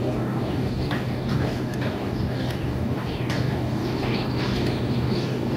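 Birds chirping: many short, quick-falling high chirps scattered throughout, over a steady low hum, with a few light clicks.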